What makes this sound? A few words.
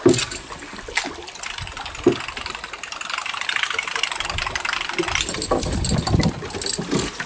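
fishing lure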